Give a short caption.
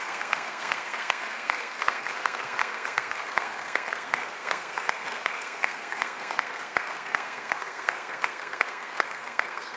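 Crowd applauding.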